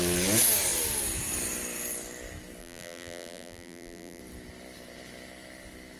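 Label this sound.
chainsaw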